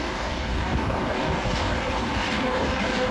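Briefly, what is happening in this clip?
Airbus AS365 Dauphin air ambulance helicopter lifting off and climbing away: a steady rotor and twin-turbine sound with a constant whine running through it.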